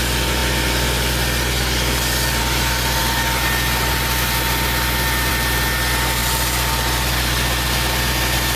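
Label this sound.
tractor engine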